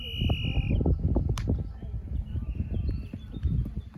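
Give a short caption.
Horse's hooves thudding on turf, an irregular run of dull beats, outdoors with wind on the microphone.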